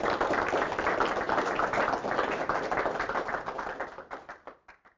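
Small audience applauding, many hands clapping together; the clapping thins out to a few last claps about four seconds in and stops just before five seconds.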